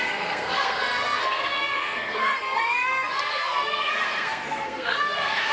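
A crowd of young spectators shouting and cheering encouragement, many voices overlapping, with a burst of high rising cheers near the end.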